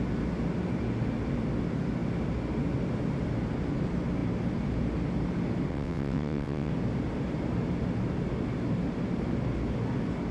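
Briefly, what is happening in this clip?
Steady hum and rush of a Long Island Rail Road M3 electric train's onboard equipment running while the train stands at the platform, not yet moving.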